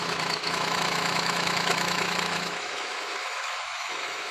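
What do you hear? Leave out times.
Milling machine cutting with a dovetail cutter on a vise-held workpiece: the spindle and cut run with a steady hum and a hissing cutting noise. The sound swells in three louder passes as the table feeds the part past the cutter, with quieter stretches and a few sharp clicks between them.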